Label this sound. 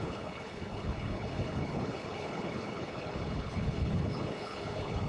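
freight train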